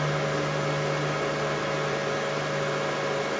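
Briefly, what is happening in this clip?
A steady low hum over faint hiss.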